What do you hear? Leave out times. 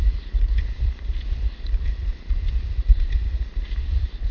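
Wind buffeting the microphone of a moving outdoor camera: a low, gusty rumble that rises and falls without a break.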